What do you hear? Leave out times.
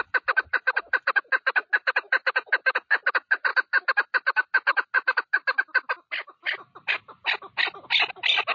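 Male chukar partridge calling: a long, rapid run of repeated clucking 'chuck' notes, the kind of call played to lure chukar when hunting.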